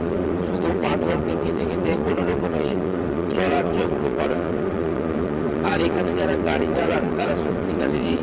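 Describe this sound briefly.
Car engine and tyre noise heard from inside the cabin on a rough, unpaved road. It runs steadily throughout, with voices talking now and then over it.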